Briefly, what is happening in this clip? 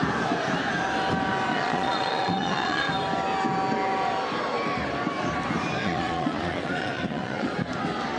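Football stadium crowd noise: many voices shouting and chanting together.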